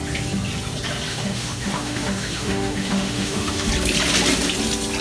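Kitchen faucet running, water splashing into the sink, louder about four seconds in.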